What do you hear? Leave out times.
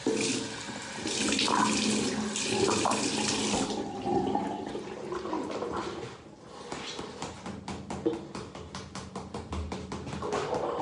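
Bathroom tap running into a sink in two long spells, with splashing as water is used at the basin.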